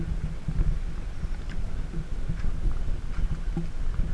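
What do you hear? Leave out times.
Low, uneven rumble with scattered light clicks and knocks: wind and handling noise on a body-worn camera's microphone.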